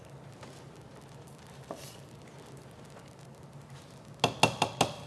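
Chicken biryani being stirred in a metal cooking pot, faint, then a little after four seconds in a quick run of about five sharp clinks of utensil on pot.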